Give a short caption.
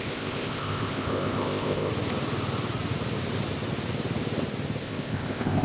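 Steady outdoor background hiss.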